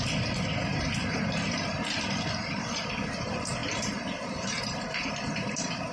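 Rain falling steadily on a wet concrete rooftop, an even hiss broken by occasional sharper ticks of single drops.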